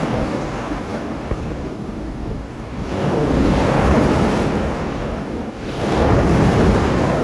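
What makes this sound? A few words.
ocean waves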